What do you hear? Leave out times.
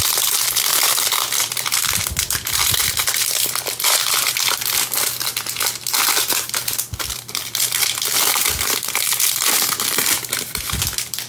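The plastic wrapping on a stack of trading cards is crinkled and torn open by hand, in irregular crackling bursts with sharp snaps.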